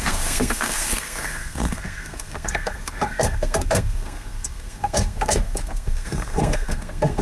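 Short-throw gear shifter and shift-box linkage of a VW Mk4 GTI being worked by hand: a run of metal clicks and clunks as the lever is moved between gates.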